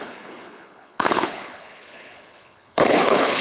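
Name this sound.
firework cake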